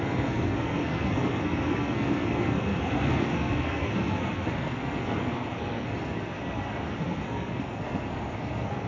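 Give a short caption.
Running noise heard inside a Keio 7000 series electric commuter car in motion: a steady rumble of wheels on rail, with faint whining tones over it.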